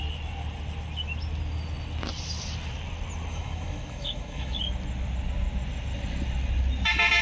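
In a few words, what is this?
vehicle horn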